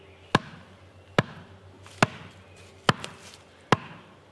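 Hammer blows on top of a wooden stake, driving it into the ground: five sharp, evenly spaced strikes a little under a second apart.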